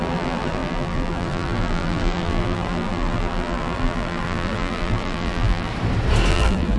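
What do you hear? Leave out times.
Steady outdoor noise of a rainy street: traffic on a wet road.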